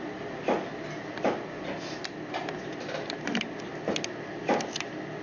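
Kitchen clatter: light clicks and knocks, about one or two a second, over steady kitchen background noise, cut off abruptly near the end.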